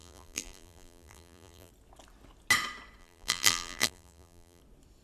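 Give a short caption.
Metal cutlery and chopsticks clinking and scraping on ceramic plates during a meal. There are scattered light clicks.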